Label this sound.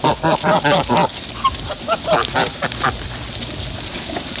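goose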